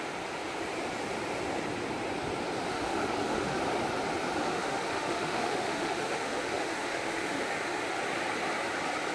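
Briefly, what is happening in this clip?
Surf breaking and washing up a sandy beach.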